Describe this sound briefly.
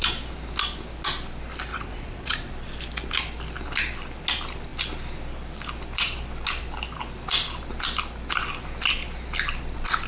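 Close-miked eating: a person chewing food.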